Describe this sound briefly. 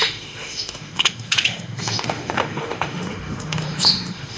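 Two budgerigars nibbling and biting a biscuit with their beaks: irregular small cracks and clicks of the biscuit breaking, with a few short budgie chirps now and then.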